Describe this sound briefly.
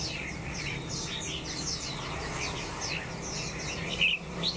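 Many caged red-whiskered bulbuls chirping together, a dense chatter of short quick calls, over a steady low hum.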